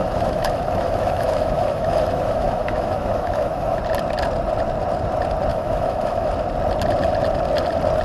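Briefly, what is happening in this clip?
Trek Top Fuel 9.8 mountain bike rolling fast downhill on asphalt: a steady rolling hum from the tyres on the tarmac.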